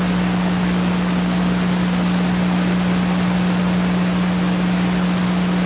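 Steady hiss with a constant low electrical hum, the background noise of an old videotape recording.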